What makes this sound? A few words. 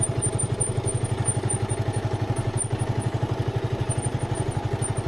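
motorcycle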